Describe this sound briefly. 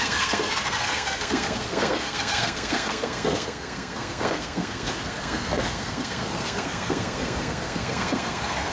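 Steel wheels of old passenger coaches clicking over rail joints as the train rolls slowly past, with a brief squeal now and then. A short pitched sound.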